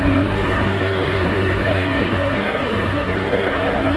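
Shanghai Metro Line 2 electric train setting off from a station platform: a steady low hum while it stands, then from about three seconds in a rising whine from its traction motors as it starts to move and gathers speed.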